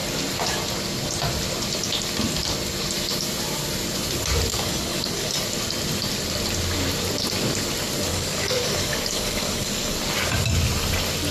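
Small flour-and-jaggery patties frying in hot ghee in a pan: a steady sizzle with scattered pops and crackles. A sharp knock comes about halfway, and another louder knock near the end.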